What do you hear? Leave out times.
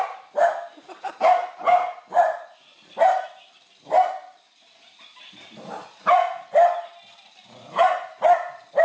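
A dog barking over and over, sharp loud barks often in quick pairs or threes with short pauses between.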